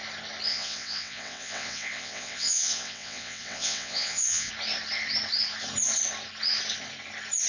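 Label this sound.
bird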